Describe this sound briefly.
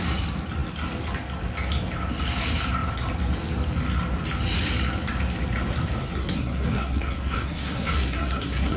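Several cats eating wet cat food from bowls: quick, irregular, wet clicks of chewing and licking, over a low steady hum.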